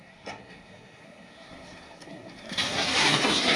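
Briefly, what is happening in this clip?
Old cab-over truck camper sliding off the tipped-up bed of a dump trailer.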